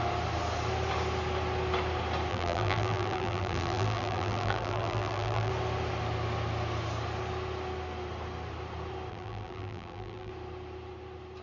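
Heavy diesel engine of a log loader at a slasher saw deck, running steadily with a few light knocks. It fades out over the last few seconds.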